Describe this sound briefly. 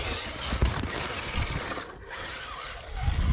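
Traxxas TRX-4 Sport RC crawler driving over crusted snow and ice: its electric motor and gears whining, which rises and falls with the throttle, over many crunching clicks from the tyres.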